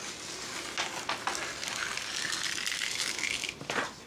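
A paper sheet rustling and crinkling as it is lifted and folded back off a diamond painting canvas, with a few sharp crackles about a second in.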